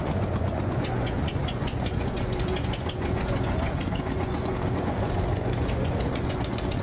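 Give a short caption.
Several diesel farm tractor engines running together in a slow column, with a fast, even clatter of firing strokes.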